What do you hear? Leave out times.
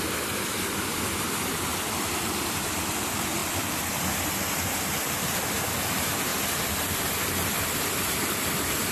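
A small cascade on a rocky mountain stream: a steady, loud rush of white water pouring over boulders.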